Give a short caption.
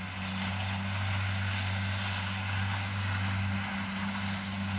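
Tractor engine running steadily under load, driving a front disc mower and a side disc mower through grass, with a deep constant hum.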